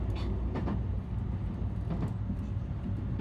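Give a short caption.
JR West 223 series electric train running along the line, heard from on board: a steady low rumble with regular clicks of the wheels passing over rail joints.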